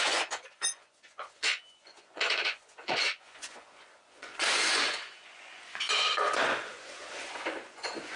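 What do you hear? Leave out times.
Steel bolts and hand tools clinking and clattering in a string of separate knocks.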